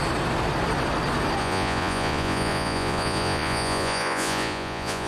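Ferry's engines and machinery running with a loud, steady rumble and hiss. The noise dips briefly a little over three and a half seconds in, and there is a sharp click near the end.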